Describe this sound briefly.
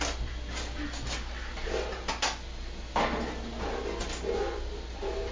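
Metal sauté pans and utensils clanking and scraping on a commercial gas range, in sharp irregular knocks, over a steady low hum.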